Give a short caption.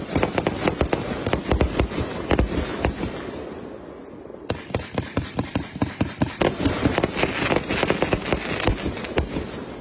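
A 1.2-inch, 268-shot fireworks cake firing: a fast run of launch thumps and bursts.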